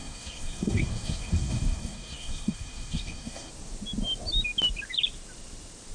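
Irregular low thumps and rumbles, with short bird chirps scattered high above them and a small cluster of chirps about four and a half seconds in.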